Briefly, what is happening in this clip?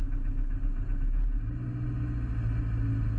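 Peugeot 106 rally car's engine idling steadily, heard from inside the stripped cabin.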